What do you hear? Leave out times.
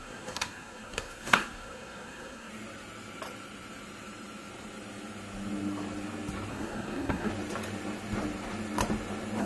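A kitchen knife cutting apples on a wooden cutting board: about eight sharp knocks of the blade or fruit on the board, scattered through.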